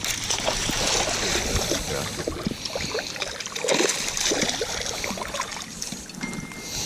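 Hooked bass splashing at the water's surface beside a boat, with one louder splash about three and a half seconds in and smaller splashes and water sloshing around it.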